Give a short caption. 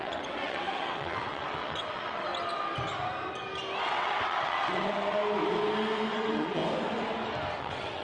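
Basketball game sound in a gymnasium: a ball bouncing on the hardwood court amid a crowd's voices.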